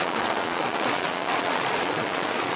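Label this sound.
waves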